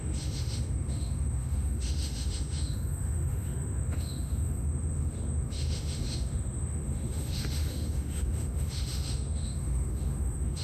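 Outdoor background of insects chirping in short repeated trills and birds calling, over a steady low rumble.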